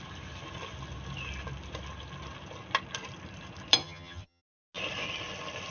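Ground tomato-onion masala paste sizzling as it fries in oil in a pressure cooker, with a spatula stirring it and a few sharp knocks of the utensil against the pot about three and four seconds in. The sound cuts out completely for half a second shortly after, then the sizzling carries on.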